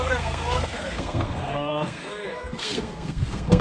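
People's voices talking, with a motor idling low underneath that fades out about a second in.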